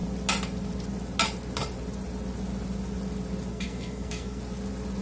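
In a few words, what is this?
stirring pot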